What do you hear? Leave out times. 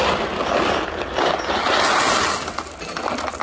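Dry elbow macaroni poured from a cardboard box into a plastic-lined trash bin.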